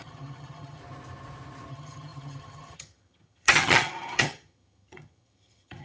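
3D printer running mid-print, its stepper motors giving a steady whine with several held tones; it stops abruptly about two and a half seconds in. Then a loud brief clatter as the build plate is pulled out and handled, followed by a few light knocks.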